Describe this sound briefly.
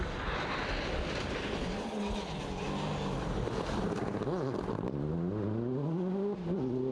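Rally cars at full throttle one after another, among them a Suzuki Swift and a Fiat 131 Abarth. The engines rev up and drop back again and again through gear changes and corners, with a few short sharp cracks along the way.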